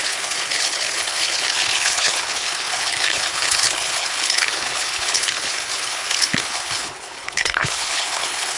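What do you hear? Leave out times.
Vacuum cleaner running, its wand sucking up coins and glass gems from carpet: a steady rush of air broken by repeated loud bursts of metal and glass clattering and rattling up the tube.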